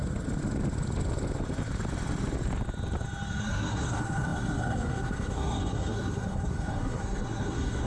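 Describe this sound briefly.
CH-47F Chinook twin-turbine tandem-rotor helicopter in flight with a Humvee slung underneath, heard from inside the cabin: loud, steady rotor and engine noise with high transmission whines that fade and return.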